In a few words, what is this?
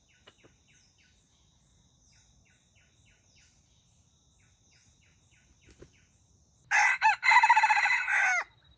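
rooster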